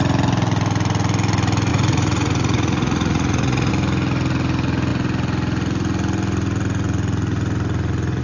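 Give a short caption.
Vintage garden tractor's engine running steadily while it tows a dump cart loaded with firewood.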